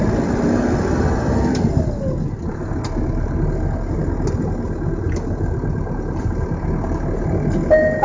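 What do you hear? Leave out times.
Ice cream van's engine running as the van pulls away and drives slowly, heard from inside the cab.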